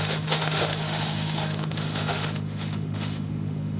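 A thin sheet of paper being handled and crumpled, a dry crinkling rustle that lasts nearly four seconds and then dies away. A steady low hum runs underneath.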